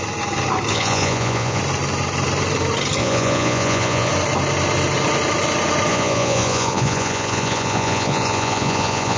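Sonalika tractor's diesel engine running under hydraulic load while it tips a loaded trailer, with a whine that shifts in pitch a few times and a few sharp knocks.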